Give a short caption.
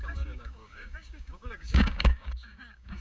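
Handling noise from a handheld camera: a steady low rumble with several sharp knocks.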